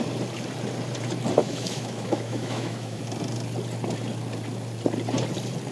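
Water lapping and splashing softly against the hull of a Hobie Adventure Island sailing kayak, with scattered small knocks and a steady low hum underneath.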